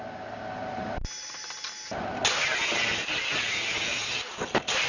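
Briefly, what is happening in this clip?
Angle grinder with a thin cut-off disc running.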